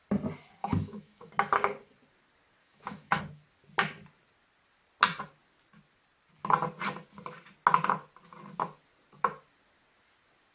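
Wooden-handled carving chisels and a carved wooden relief panel being set down on a wooden tabletop: a series of about ten hard wooden knocks and clatters, stopping near the end.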